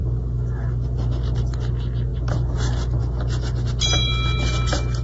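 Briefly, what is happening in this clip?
Carving knife cutting and scraping into a small wooden block in short bouts of faint scratchy strokes, making V-cuts to pop out small chips.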